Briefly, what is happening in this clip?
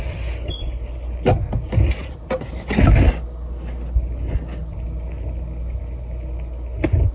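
Disposable aluminium foil baking pan being handled and moved about: irregular crinkles, taps and knocks.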